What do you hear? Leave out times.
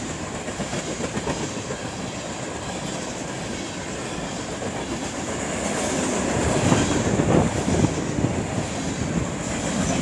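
Freight cars of a mixed train (tank cars, covered hoppers and boxcars) rolling past close by.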